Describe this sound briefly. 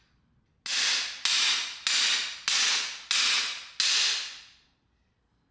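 Hammer blows on a steel cam bearing installer bar, driving the number one Durabond camshaft bearing into an L9H V8 engine block.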